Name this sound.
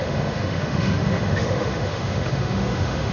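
horn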